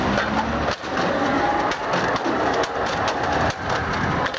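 Amsterdam GVB articulated tram passing very close, its wheels running over the rails with a run of sharp clicks and clatter. A faint hum comes under it in the first second.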